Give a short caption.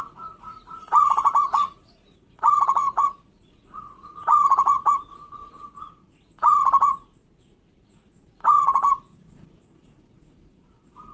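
Zebra dove (local perkutut) cooing loudly.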